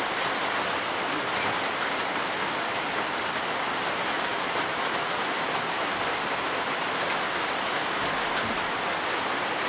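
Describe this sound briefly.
Steady rain on the roof, an even hiss.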